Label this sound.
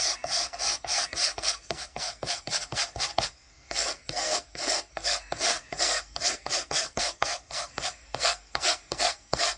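toothbrush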